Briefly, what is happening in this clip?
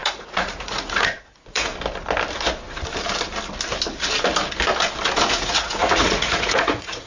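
Stiff clear plastic blister packaging crinkling and crackling as it is prised and pulled away from its cardboard backing card, which tears in the process.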